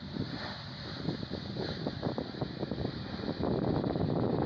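Wind buffeting the phone's microphone in irregular gusts, heaviest near the end, over a faint steady high whine from a distant airliner's jet engines.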